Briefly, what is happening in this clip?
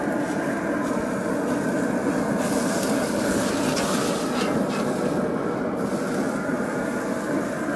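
Burger patty sizzling loudly on a cast-iron grill grate over a pellet-grill fire at about 550 degrees, with the lid open, as it is flipped with a spatula.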